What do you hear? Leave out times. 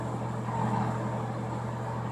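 A steady low hum of background machinery, with no distinct event in it.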